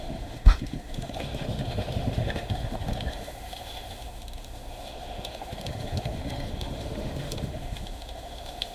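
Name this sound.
scuba bubbles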